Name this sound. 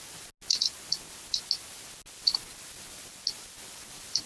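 clicks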